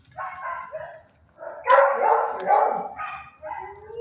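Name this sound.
dog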